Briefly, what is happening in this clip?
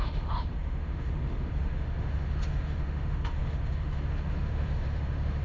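Cummins ISX diesel engine of a 2008 Kenworth W900L semi-truck, heard from inside the cab while driving.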